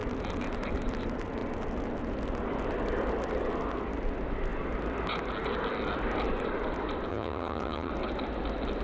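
Airbus A380's jet engines at taxi power: a steady jet hum as the airliner taxis past, swelling slightly about two and a half seconds in and again in the second half.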